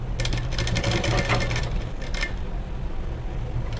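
Sewing machine running and stitching along a blouse neckline: a steady hum with the quick, even clatter of the needle.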